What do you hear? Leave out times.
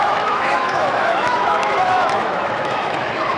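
A youth basketball game in a large hall: the ball bouncing on the court, many short sneaker squeaks, and indistinct voices, with short high referee whistle blasts several times.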